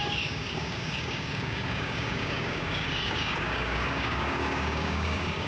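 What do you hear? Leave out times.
Background traffic noise.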